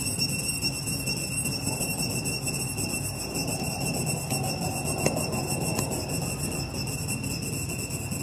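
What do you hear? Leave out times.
Insects singing in a steady, high-pitched chorus with a fast flutter.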